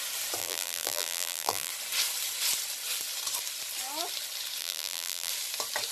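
Oyster mushrooms and vegetables sizzling in hot oil in a wok, stir-fried with a metal spatula that scrapes and knocks against the pan every second or so.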